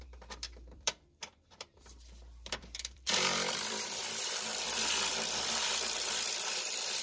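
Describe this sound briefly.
A few light tool clicks.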